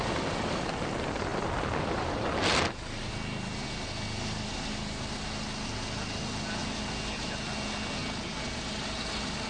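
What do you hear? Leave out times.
Helicopter in flight heard from inside the cabin: a steady rotor and engine drone with a constant hum.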